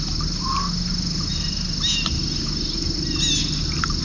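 A steady high-pitched insect trill, with a few short bird chirps over it.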